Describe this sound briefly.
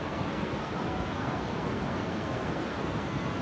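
Steady wash of ocean surf breaking on a beach, with some wind noise on the microphone.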